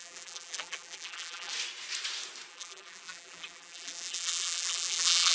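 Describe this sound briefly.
Bacon and a slice of bread frying in oil in a nonstick frying pan.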